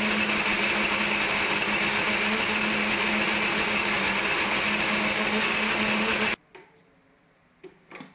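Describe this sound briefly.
Electric mixer-grinder with a stainless-steel jar grinding soaked rice and dal into a fine dosa batter.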